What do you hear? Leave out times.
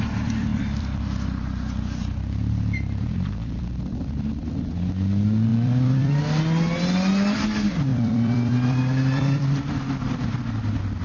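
Car engine running through a Pacesetter aftermarket exhaust, steady in between two runs up in revs.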